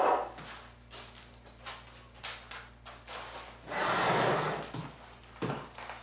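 A kitchen chair dragged across the floor as someone pulls it out and sits down at the table, a noisy scrape lasting about a second near the middle, with a short loud scuff at the start and small clicks and knocks around it.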